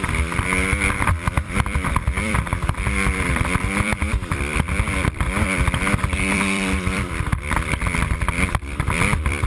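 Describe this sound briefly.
Dirt bike engine running hard through deep snow, its pitch rising and falling constantly as the throttle opens and closes.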